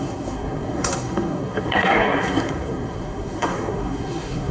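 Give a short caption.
Hard plastic parts of a mini food chopper (clear polypropylene bowl, blade unit and motor housing) being handled, set down and fitted together: scattered knocks and clicks.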